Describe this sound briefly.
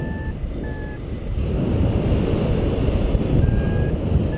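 Paragliding variometer beeping in spells of short pips, the pitch stepping higher within the later spells: the climb tone that signals the glider rising in lift. Under it, steady wind rushes over the microphone in flight.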